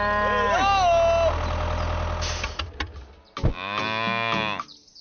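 A cow mooing twice: one long moo with a bending pitch at the start and a second one about three and a half seconds in. A low steady hum runs under the first moo and stops about two and a half seconds in.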